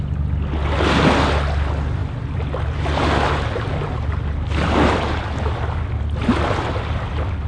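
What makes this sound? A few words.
water lapping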